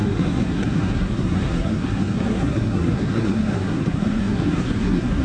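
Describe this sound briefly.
Steady rush of air over a Blanik L-23 glider's canopy and cockpit on aerotow, with the tow plane's engine mixed in.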